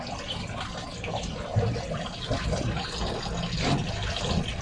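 Water steadily trickling and splashing into the water tubs and tanks of a small fish setup.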